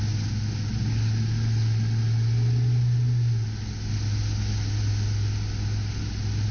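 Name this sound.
motorboat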